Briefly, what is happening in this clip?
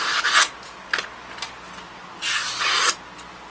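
Hand-made hunting knife slicing through sheets of paper: a run of short, crisp cuts at uneven intervals, a few of them longer drawn slices. Clean paper cuts like these show a sharp edge.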